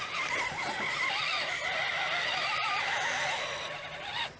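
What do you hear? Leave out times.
1/10-scale Vaterra Ascender RC crawler's electric motor and gearbox whining in bursts, the pitch rising and falling with the throttle as it climbs under load.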